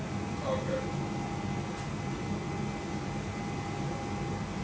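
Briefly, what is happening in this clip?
A 1992 Stock Central line tube train standing at a platform, its equipment giving a steady hum with a thin high tone.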